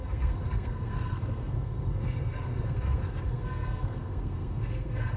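Road and engine noise inside a car cruising at highway speed: a steady low rumble.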